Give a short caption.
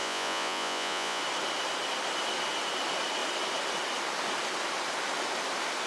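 Mountain stream rushing over rocks: a steady, even rush of flowing water.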